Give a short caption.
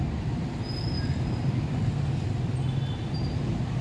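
Street traffic: cars and motorcycle tricycles running in slow, congested traffic, giving a steady low engine rumble.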